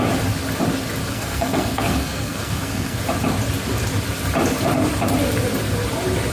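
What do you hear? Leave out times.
Alu vadi slices deep-frying in hot oil in a kadhai, with a steady sizzle. Now and then come sharp clicks and taps as a slotted metal spoon moves the pieces against the pan.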